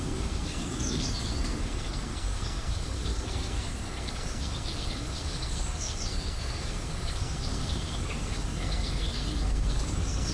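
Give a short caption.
Small birds chirping and calling faintly in quick, scattered notes over a low, steady background rumble.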